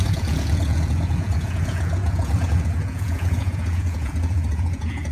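1976 Ford Bronco's four-barrel carbureted engine running at low revs with a steady low rumble as the truck drives slowly and pulls into a driveway.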